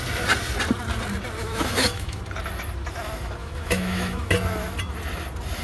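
Honey bees buzzing steadily in an exposed hive. About four seconds in, one bee buzzes close by in a warning to get out. A few light scrapes and knocks come in between.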